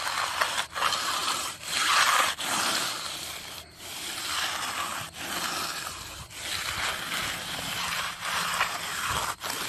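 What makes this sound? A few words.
concrete edger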